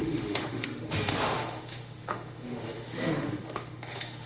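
Metal kitchen scissors snipping beef short ribs in a pot of soup, clicking and clinking against the pot in scattered strokes, with faint voices in the background.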